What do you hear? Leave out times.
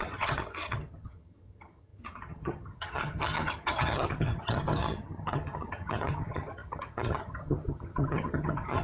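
Irregular clicks, scrapes and rustling of hands handling wire and parts inside the open case of a CD player.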